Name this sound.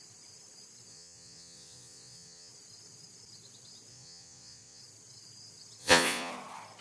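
shotgun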